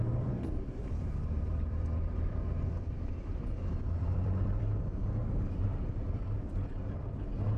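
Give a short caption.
Off-road 4x4's engine and drivetrain heard from inside the cabin while driving over snow.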